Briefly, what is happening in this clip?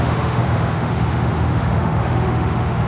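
Steady outdoor background noise: a continuous low rumble with an even hiss over it, with no distinct events.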